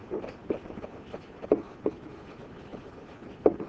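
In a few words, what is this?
stylus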